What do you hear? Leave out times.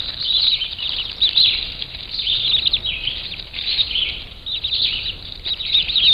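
Wild turkey poults peeping continuously in dense, high-pitched chirps.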